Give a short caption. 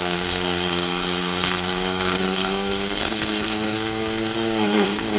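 Pulse MIG welding arc on aluminum pipe from an HTP Pro Pulse 300.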